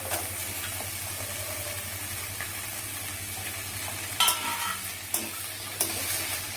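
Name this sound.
frying vegetables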